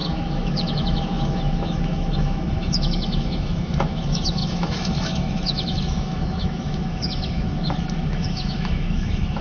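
Birds chirping in short repeated runs of high, falling notes, about one run a second, over a steady low hum. A single sharp click comes near the end.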